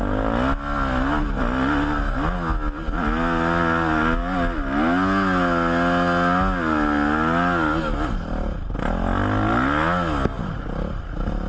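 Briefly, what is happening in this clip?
Yamaha YZ250F four-stroke single-cylinder dirt bike engine heard from on the bike.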